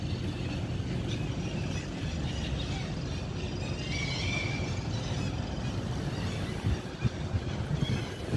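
Gulls calling over a steady low rumble, a few calls about three and a half seconds in and more near the end, with some low knocks near the end.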